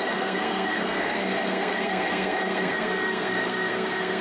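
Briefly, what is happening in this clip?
Electric stand mixer running steadily at speed, beating a thick shortening-and-margarine icing as powdered sugar and lemon juice are added, with a steady motor whine.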